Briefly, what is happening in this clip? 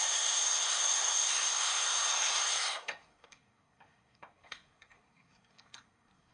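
Makita cordless plunge track saw starting up and ripping a hinoki (Japanese cypress) board along its guide rail, a steady high motor whine under load.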